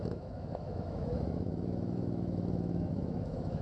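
Motorcycle engine running at low speed, a steady low rumble as the bike rolls along. A steady droning tone rises over it for about a second and a half in the middle.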